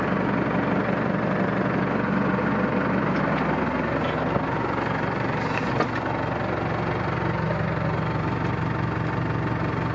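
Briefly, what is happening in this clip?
Ford New Holland 7740 tractor's diesel engine idling steadily.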